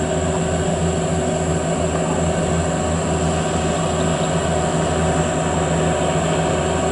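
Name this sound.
truck engine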